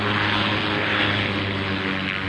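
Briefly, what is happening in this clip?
Small pusher-propeller light aircraft's engine and propeller droning.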